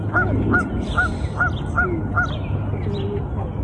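A bird calling in a quick, regular series of short, arched calls, about four a second, that stops a little past halfway through.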